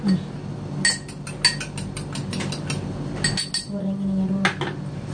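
Metal fork beating eggs in a small ceramic bowl, clinking against the bowl's sides in a quick, even rhythm of about six strokes a second for some two seconds. A few more clinks follow after a short pause.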